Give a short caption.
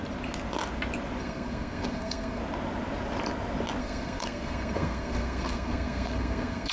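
Close-miked biting and chewing of Cadbury Dairy Milk chocolate.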